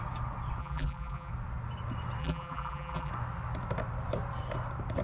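Scattered light clicks and knocks of a metal motor bracket and its screws being handled and fitted onto a kayak hull, with two sharper knocks, one about half a second in and one near the end. A steady low rumble runs underneath.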